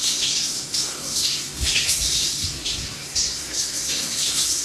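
Shower spray running over a person in a tiled shower, the splashing rising and falling as he moves under the water. It cuts off suddenly near the end.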